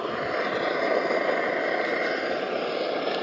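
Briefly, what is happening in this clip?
MSR XGK multi-fuel stove running flat out on diesel.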